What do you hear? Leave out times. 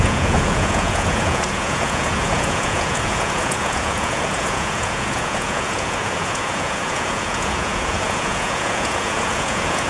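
Steady rain falling, with low rumbles of thunder.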